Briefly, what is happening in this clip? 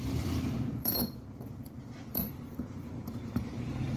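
Loose steel wheel-bearing parts (ball cages, races and bearing shells) knocked together and set down on a rubber mat, giving a few sharp metallic clinks.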